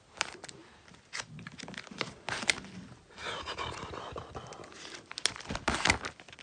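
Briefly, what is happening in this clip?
Clear plastic card-binder sleeve pages crinkling and rustling as they are handled and turned, in short irregular rustles with brief pauses between.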